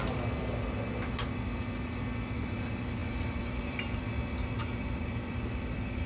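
Metal lathe turning a brass tube: its running and cutting sound stops right at the start, leaving a steady low hum. A few sharp clicks follow as the stopped chuck and workpiece are handled, one about a second in and two near the end.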